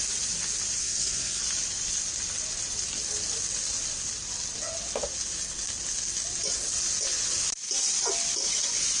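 Chopped onions sizzling in hot oil in a kadai, stirred, with short scrapes and clinks of the spoon against the pan. The sizzle breaks off for an instant a little after seven and a half seconds in, then carries on.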